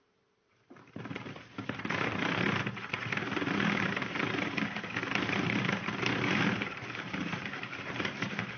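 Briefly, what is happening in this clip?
Tupperware salad spinner whirring and rattling as it is spun by hand, loaded with syrup-soaked fried qatayef.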